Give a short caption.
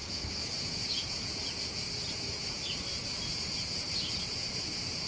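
Cicadas singing in a continuous high-pitched shrill drone.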